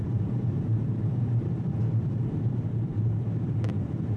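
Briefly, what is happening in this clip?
Steady low drone of engine and airflow noise heard inside the passenger cabin of an Airbus A330-200 in flight.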